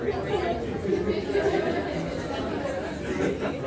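Many students talking at once in group discussions: a steady hubbub of overlapping conversations with no single voice standing out.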